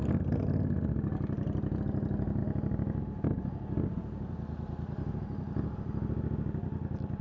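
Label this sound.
motorcycle engine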